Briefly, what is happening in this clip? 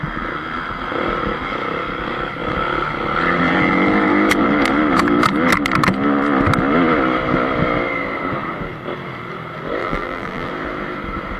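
A Honda CRF250's four-stroke single-cylinder engine, heard from on the bike while it is ridden on a dirt motocross track.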